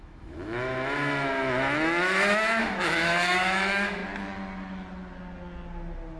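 Motorcycle engine revving hard as it accelerates past. The pitch climbs, drops sharply at a gear change about two and a half seconds in, then sinks slowly as it pulls away. Street traffic hums before and after.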